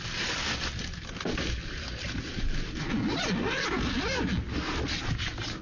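Plastic bags crinkling and rustling while a soft-sided cooler is handled and opened, with a single sharp knock about one and a half seconds in.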